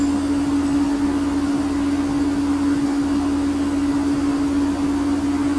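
A steady pure tone held at one pitch, with no rise or fall.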